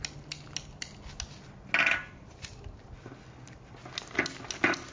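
Hand PVC pipe cutter clicking as it is worked through 3/4-inch PVC pipe: a string of quick sharp clicks, with one louder clack about two seconds in.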